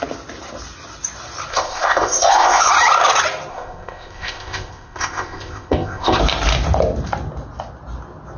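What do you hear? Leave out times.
Hand knocking and rubbing against the plastic motor housing and downrod of a KDK ceiling fan, a string of clicks and knocks.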